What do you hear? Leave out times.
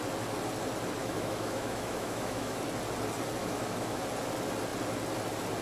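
Steady room tone: an even hiss with a constant low hum underneath, from ventilation or equipment noise.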